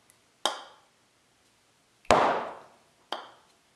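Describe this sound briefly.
Ball peen hammer striking a thin aluminum fender panel laid on a sandbag, setting a body line for a recessed bead.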